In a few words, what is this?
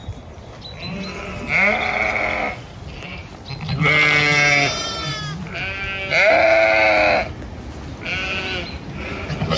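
sheep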